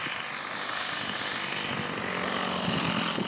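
Radio-controlled Extra 330LT aerobatic model plane on its landing approach, engine throttled back for the glide. The propeller and engine sound grows gradually louder as the plane comes in low toward the field.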